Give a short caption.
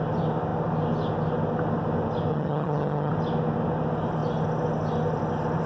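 Outdoor background.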